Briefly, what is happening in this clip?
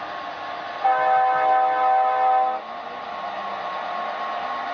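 Walthers Amtrak Metroliner model train's DCC sound decoder playing electric-train running sounds, a steady hum with a high whine.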